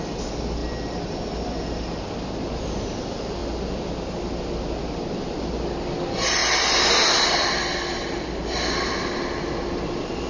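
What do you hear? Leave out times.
Keikyu N1000 series metro train departing.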